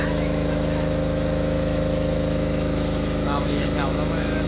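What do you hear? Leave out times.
Three-phase generator engine running steadily.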